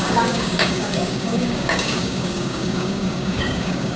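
Korean beef (hanwoo) sizzling as it grills over charcoal, a steady hiss, with two sharp clicks about a second and two seconds in.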